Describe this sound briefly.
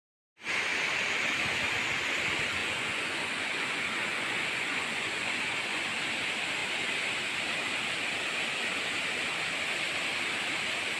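Waterfall's falling water rushing steadily.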